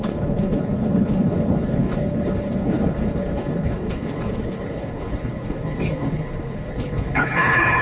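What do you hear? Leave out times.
A Prague tram heard from the driver's cab while it runs: a steady low rumble of wheels on rail, with an electric motor whine that rises and falls in pitch as it speeds up and slows down.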